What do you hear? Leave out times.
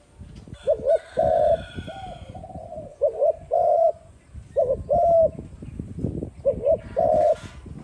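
Spotted dove cooing.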